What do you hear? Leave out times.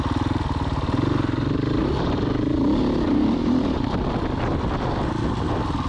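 Husqvarna FE 501's single-cylinder four-stroke engine revving hard as the bike passes close to the ground.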